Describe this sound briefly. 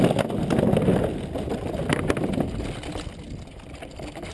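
Downhill mountain bike run heard from a helmet-mounted camera: wind buffeting the microphone and tyres rumbling over dirt and rock, with sharp knocks and rattles from the bike over bumps.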